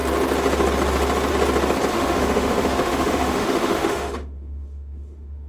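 Sewing machine stitching fabric at a steady fast rate, stopping suddenly about four seconds in.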